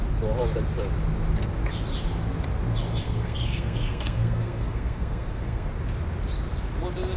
Yuan Ze University, Taoyuan County - Sit in the smoking area
Traffic Sound, Birds singing, Students voice chat, Binaural recording, Zoom H6+ Soundman OKM II